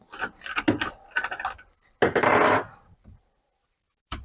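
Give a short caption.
Metal clinks and knocks of hands working at a chainsaw's clutch side cover and bar nuts to take the bar off.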